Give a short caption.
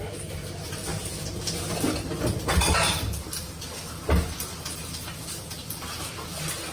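Kitchen cooking clatter.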